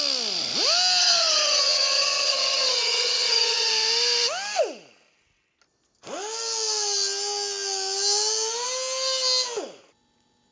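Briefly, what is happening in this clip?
A high-speed cut-off tool whining in two runs.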